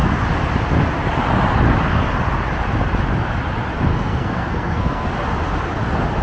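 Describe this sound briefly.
Steady road traffic on a multi-lane avenue.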